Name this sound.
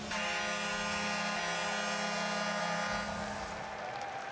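goal horn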